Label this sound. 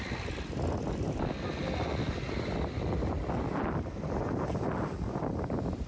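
vehicle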